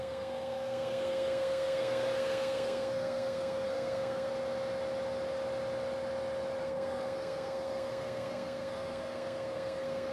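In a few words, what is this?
vacuum cleaner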